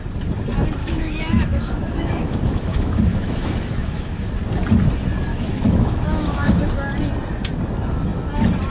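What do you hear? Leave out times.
Steady wind buffeting the microphone over open water, with water washing against the boat's hull.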